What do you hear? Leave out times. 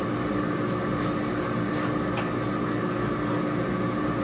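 Room tone: a steady mechanical hum with a constant low tone, broken by a few faint clicks and rustles.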